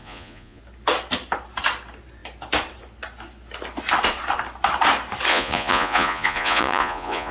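A plastic baby walker being folded flat by hand: a few sharp knocks and clicks of its plastic frame, then a longer stretch of clattering and rustling as the legs and seat are handled.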